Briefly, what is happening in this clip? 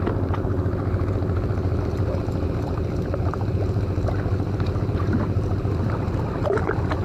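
A steady engine drone with an unchanging pitch, joined by a few faint small clicks.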